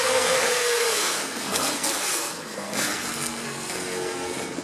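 A racing car passing at speed, its engine note falling in pitch as it goes by and then fading away.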